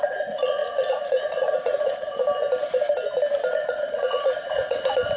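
Many bells on a grazing flock of sheep and goats clanking continuously and irregularly, lots of small bell strikes overlapping into a steady jangle.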